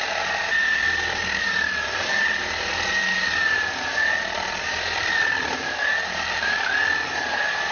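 Radio-controlled Mattel/Tyco Lightning McQueen toy car driving, its small electric drive motor whining steadily at a high pitch that wavers slightly as the car speeds up and slows, over a low hum.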